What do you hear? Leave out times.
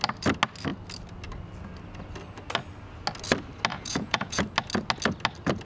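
Hand ratchet with a wobble extension and 5 mm Allen bit clicking in irregular runs, with small metallic clinks, as the screws holding a stock turbo diverter valve are backed out.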